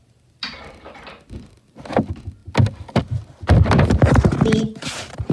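Handling noise from a camera being picked up and repositioned: rubbing against the microphone and a quick run of knocks and thuds, starting about half a second in, with the loudest thuds near the middle.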